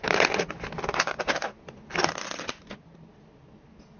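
Clear plastic takeaway food container being handled and its lid pulled open: crackling plastic rustles in several bursts, stopping about three seconds in.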